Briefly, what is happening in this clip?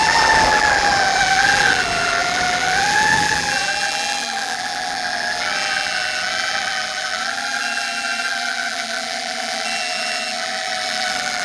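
Brushless motors and propellers of a ZMR150 mini FPV quadcopter whining in flight, heard from its onboard camera, the pitch wavering with the throttle.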